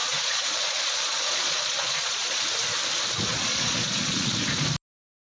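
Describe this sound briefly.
Heavy rain pouring down in a steady hiss.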